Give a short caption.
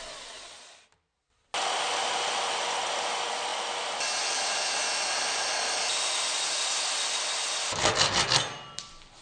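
Light scratching strokes of hand-sanding a wooden board with folded sandpaper.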